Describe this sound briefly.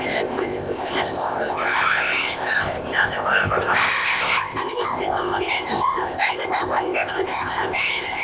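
A group of women chattering all at once, with many high voices overlapping excitedly.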